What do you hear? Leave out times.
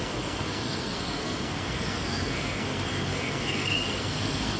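Small birds giving short chirps here and there over a steady background noise.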